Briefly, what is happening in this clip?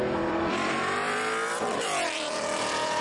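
Two V8 cars, a supercharged Chevrolet Camaro ZL1 and a Coyote-V8-swapped Ford Mustang, racing at full throttle.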